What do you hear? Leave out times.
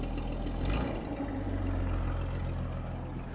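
A 1947 Dodge half-ton pickup's six-cylinder side-valve engine idling steadily and very quietly, an even idle taken as a sign the engine is in healthy shape.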